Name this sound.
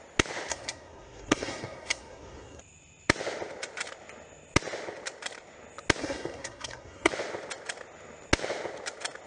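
gunshot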